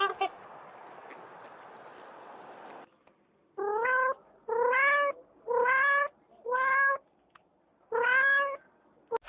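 A cat meowing five times, each meow about half a second long and rising in pitch. Before the meows, a few short honks from waterfowl over a soft hiss; near the end, a loud burst of hissing noise.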